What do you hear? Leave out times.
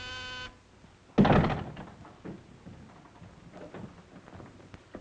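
A short knock.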